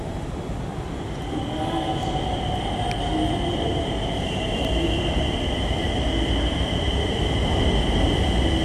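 Nagpur Metro train pulling into the platform: a low rumble that grows slowly louder as it approaches, with two high steady whines above it and a lower tone that slowly falls as the train slows.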